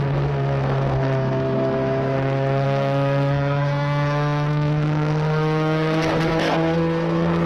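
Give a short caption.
Volkswagen Mk2 Jetta hillclimb car's engine heard from inside the cabin, pulling hard with its pitch rising slowly.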